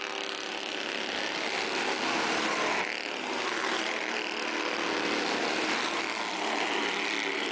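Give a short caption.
Several Bandolero race cars' small engines buzzing at racing speed as the pack laps the track, their pitch wavering as cars pass.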